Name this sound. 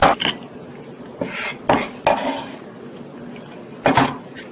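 knife chopping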